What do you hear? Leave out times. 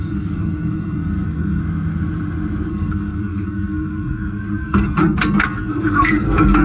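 Dirt-track race car engine idling, heard from inside the cockpit, with a few sharp knocks.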